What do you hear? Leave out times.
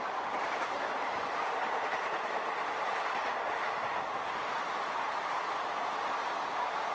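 Passenger express train coaches passing close by at high speed: a steady, loud running noise of the wheels on the rails.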